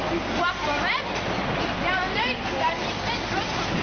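A woman talking in French over a steady, loud rushing noise that fills a large fish auction hall.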